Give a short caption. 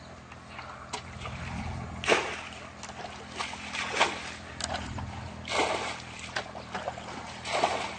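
Muddy water being bailed out of a shallow pool with a plastic bucket.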